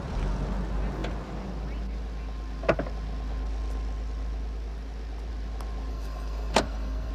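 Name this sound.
car door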